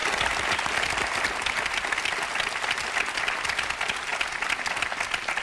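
Studio audience applauding, many hands clapping at once in a dense, even patter.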